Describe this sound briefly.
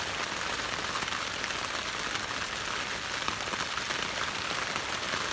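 Steady rain falling on a blue plastic tarp stretched overhead, heard from underneath: an even hiss made of many small drop hits.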